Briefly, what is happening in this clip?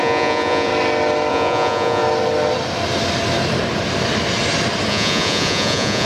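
Diesel locomotive air horn sounding a salute: several held chords broken by short gaps.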